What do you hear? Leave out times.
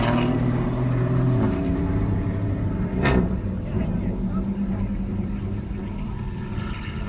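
A steady low rumble of engines idling.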